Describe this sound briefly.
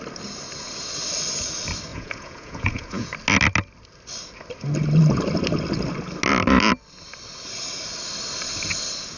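Scuba breathing through a regulator underwater.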